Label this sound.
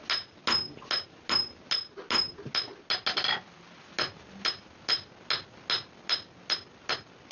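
hammer on anvil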